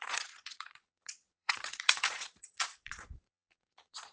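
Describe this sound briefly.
Kittens' paws and claws scuffling and scratching on a tatami mat and a corrugated cardboard scratcher: irregular short scrapes and scratches.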